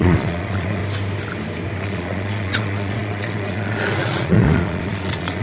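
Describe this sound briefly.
Close-up eating by hand: fingers picking through rice and stew.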